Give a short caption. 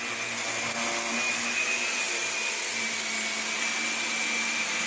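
Upright vacuum cleaner running on carpet, its motor giving a steady high whine over a lower hum.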